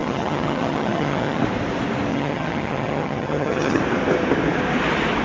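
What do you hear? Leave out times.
Tatra T3 tram passing close by: steel wheels rumbling and clattering on the rails with a faint steady motor whine.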